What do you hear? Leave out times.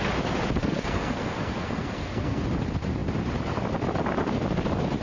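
Wind buffeting the microphone in a steady low rumble, with waves washing in behind it.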